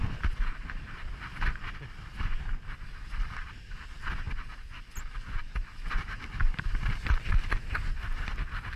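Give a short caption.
Snow hissing and scraping under a climber sliding down a snow slope in crampons.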